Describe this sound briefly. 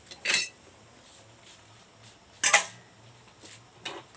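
Dishes, pots and cutlery being handled: scattered short clinks and clatters, some in quick clusters, with quiet gaps between them.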